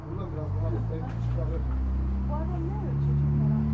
Berlin: Vermessungspunkt Friedelstraße / Maybachufer - Klangvermessung Kreuzkölln ::: 21.08.2011 ::: 02:59
21 August 2011, ~03:00